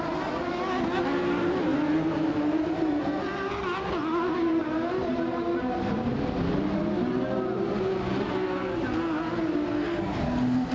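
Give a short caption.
Several autocross race cars racing together, their engines revving up and down with pitches rising and falling over one another.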